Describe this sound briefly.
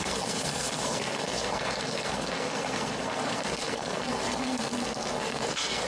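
Beef and vegetable stew simmering in a stone-coated wok, with a steady bubbling and sizzling, while a wooden spatula stirs it. A few sharp knocks of the spatula against the pan.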